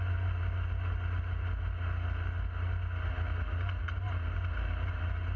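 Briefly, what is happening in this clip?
Yamaha YXZ1000R side-by-side's 998 cc three-cylinder engine running at a steady cruise, heard from inside the cab. A deep constant drone, with the engine note drifting gently up and down.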